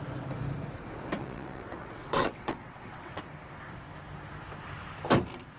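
A small car's engine runs and cuts off about a second in. A car door opens with two sharp clicks, then is slammed shut near the end.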